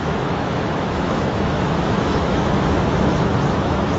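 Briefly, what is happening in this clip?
Steady wash of ocean surf breaking on a sandy beach, a continuous even rush with a low rumble.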